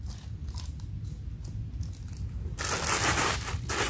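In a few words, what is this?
plastic bag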